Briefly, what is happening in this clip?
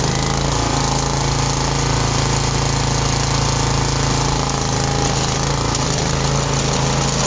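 Ryan Greensaire 24 core aerator running, its small engine going steadily while the tines work.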